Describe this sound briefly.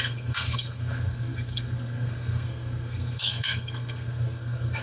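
A metal spoon clinking and scraping against a small ceramic plate while someone eats from it: about seven short sharp clinks at uneven intervals, with a faint steady low hum underneath.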